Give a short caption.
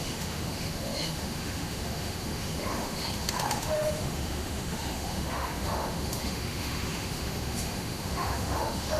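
Insects droning on one steady high pitch that fades in and out, with scattered short bird calls and chirps over it.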